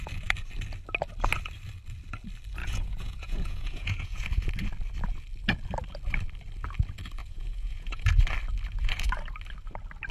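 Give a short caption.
Underwater sound picked up by a camera: a steady low rumble of moving water with scattered clicks and crackles.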